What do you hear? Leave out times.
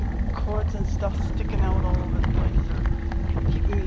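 Steady low rumble of wind on a GoPro's microphone and road noise from a recumbent trike in motion, with a woman talking over it.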